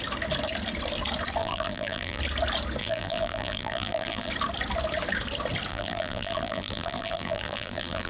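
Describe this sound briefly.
Aquarium water bubbling and trickling steadily, full of tiny bubble pops and drips.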